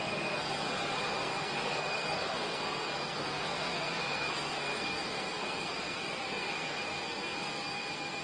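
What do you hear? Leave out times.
Boeing 787's jet engines idling as the airliner taxis: a steady rush with a high whine and a lower hum held level, slowly fading away.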